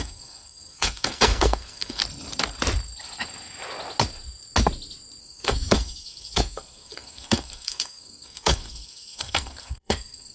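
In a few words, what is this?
chopping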